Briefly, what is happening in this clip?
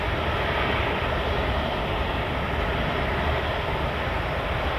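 Lufthansa Airbus A380's four Rolls-Royce Trent 900 jet engines running at low thrust as the airliner taxis, a steady, even hum and rush.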